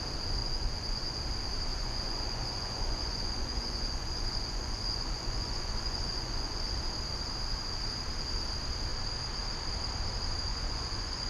Soundscapes > Urban
Nighttime Crickets in Florida 1
A nighttime recording of crickets from an urban backyard in north Florida in December. Traffic can be heard low in the background.
crickets, florida, night, tallahassee, winter